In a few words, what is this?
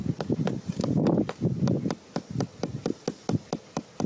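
hammer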